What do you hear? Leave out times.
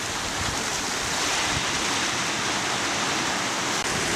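Mediterranean surf: small waves breaking and washing foam up the shore and over a flat rock shelf, a steady rushing with no pause.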